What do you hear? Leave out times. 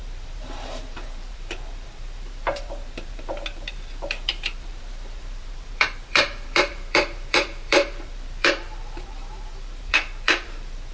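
Hammer tapping on metal parts of a stripped-down Subaru FA20 engine block, to work the internals loose. Faint clinks come first.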